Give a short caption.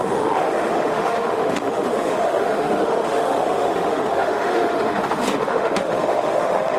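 Skateboard wheels rolling steadily over rough asphalt, with a few brief clicks from the board along the way.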